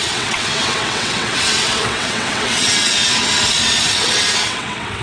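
Handling noise: a loud, scratchy rubbing that swells and fades, with two sharp plastic clicks, one about half a second in and one near the end, as a wireless earbud is handled over its charging case.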